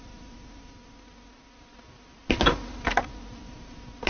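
About two and a half seconds of near silence, then three or four sharp clicks and light knocks of things being handled on a desk, with another pair of clicks near the end.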